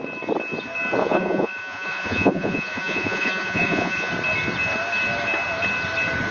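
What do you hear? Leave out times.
Railroad crossing warning bells ringing steadily as a train comes up to the crossing, over the low, uneven rumble and clatter of the train.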